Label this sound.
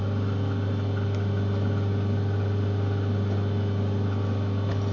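metal lathe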